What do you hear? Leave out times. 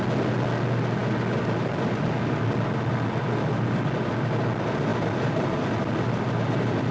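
Car engine and tyre noise heard from inside the cabin at cruising speed.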